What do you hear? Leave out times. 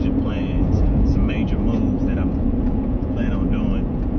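Steady road and engine rumble inside the cabin of a moving car on the highway.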